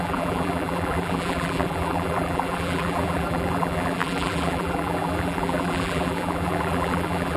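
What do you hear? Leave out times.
Red Eagle FPV flying wing in flight, heard through its onboard GoPro: the motor and propeller running steadily under a heavy rush of wind over the camera's microphone.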